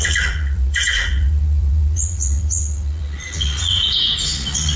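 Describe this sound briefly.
Video for cats playing from a TV: clusters of high squeaks and chirps while mice run across the screen.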